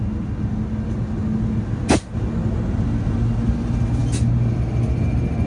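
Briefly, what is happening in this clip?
Pacific National NR-class diesel-electric locomotive (GE Cv40-9i) NR22 pulling a freight train slowly past, its engine giving a steady low drone that grows a little louder.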